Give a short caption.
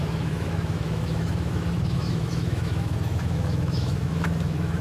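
A steady low mechanical hum, with a few faint clicks and cracks of crab shell being picked apart by hand.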